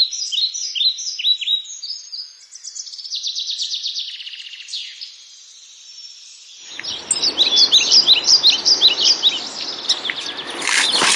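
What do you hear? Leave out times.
Small birds chirping over and over.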